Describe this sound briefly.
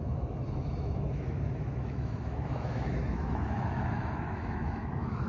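A car driving past on the road.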